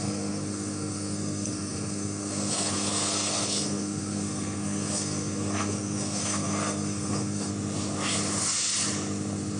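Background of a desk recording microphone: a steady low electrical hum with hiss, broken by a few short puffs of noise, one about two and a half seconds in and two louder ones near the end.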